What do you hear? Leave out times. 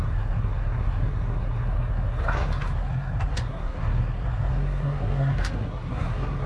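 Tractor diesel engine running in the cab while it works a rear-mounted backhoe digging a trench, its pitch dipping and recovering as the load changes.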